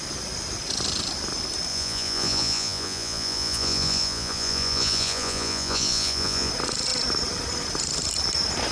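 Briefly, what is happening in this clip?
Calico cat purring faintly while it is stroked.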